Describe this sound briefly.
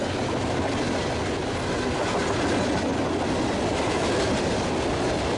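Freight train of open-top hopper cars rolling past at speed: a steady rumble of steel wheels on rail with clickety-clack over the rail joints.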